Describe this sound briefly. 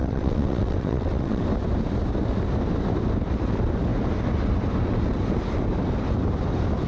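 Steady wind buffeting on an outside-mounted camera microphone, mixed with tyre and road noise from a car driving at highway speed.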